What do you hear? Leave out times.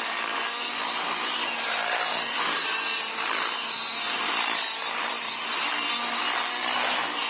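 Engine-powered radio-controlled model helicopter running in flight, the whine of its engine and rotor rising and falling in pitch over and over.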